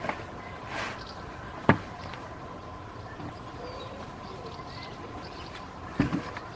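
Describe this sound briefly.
Goat kids nosing and shoving an empty cardboard box.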